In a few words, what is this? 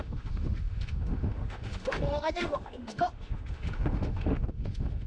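wind noise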